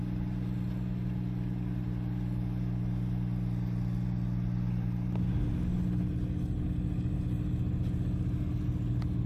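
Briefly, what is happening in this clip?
New Holland 8060 combine harvester running steadily while harvesting rice: a continuous engine drone with the noise of its working machinery.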